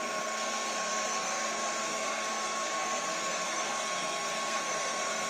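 Small handheld heat gun blowing steadily, a constant rush of hot air with a thin steady whine, as it shrinks heat-shrink tubing over soldered wire joints.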